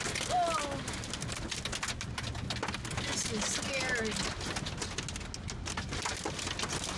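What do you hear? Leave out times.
Heavy rain mixed with hail pelting the roof and windshield of a truck, heard from inside the cab as a continuous dense rattle of sharp hits.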